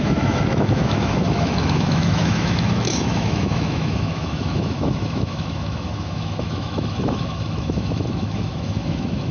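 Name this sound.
road traffic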